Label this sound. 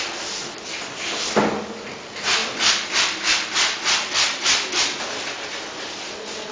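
mud rubbing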